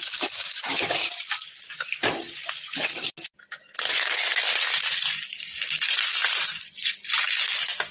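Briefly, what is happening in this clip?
Broken-wheat (dalia) papad frying in hot oil in a steel kadhai: steady hissing sizzle in several stretches, broken by brief drop-outs.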